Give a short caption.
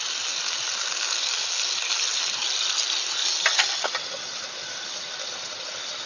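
Pork slices in ginger sauce sizzling in an iron frying pan on a camping gas stove.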